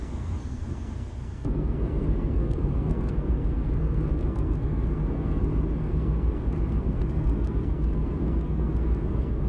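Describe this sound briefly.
Car cabin noise while driving.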